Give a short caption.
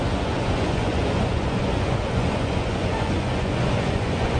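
Heavy white water of a large waterfall and the torrent in its rock gorge, a loud, steady rush with no change.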